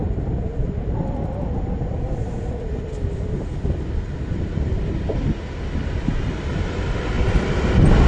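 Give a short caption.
SM42 diesel shunting locomotive hauling a freight train.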